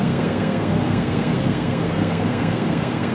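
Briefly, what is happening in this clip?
A steady low hum with hiss underneath, unchanging throughout: background noise with no distinct event.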